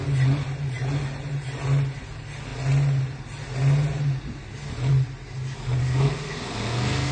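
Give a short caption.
Old flatbed rat-rod truck's engine revving up and down over and over as the truck spins circles in snow.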